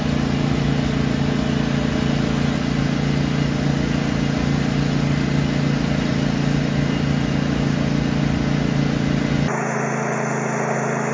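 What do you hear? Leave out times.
A pressure washer runs steadily with a constant engine hum. High-pressure water hisses from a Mosmatic Hurricane undercarriage cleaner's spray head against a vehicle's underside and sides.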